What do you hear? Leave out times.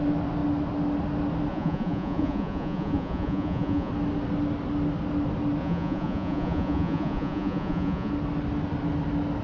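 Paint spray booth ventilation running: a steady rush of moving air with a constant low fan hum.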